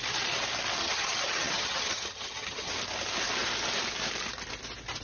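Clear plastic packaging crinkling and crackling steadily as hands work a fabric makeup bag inside it.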